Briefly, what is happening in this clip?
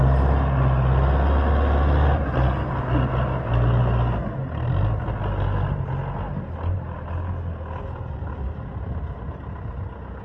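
Belarus 510 tractor's diesel engine under heavy load, straining to pull a loaded sugarcane trolley.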